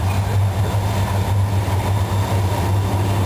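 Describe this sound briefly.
Ethanol freight train passing close by.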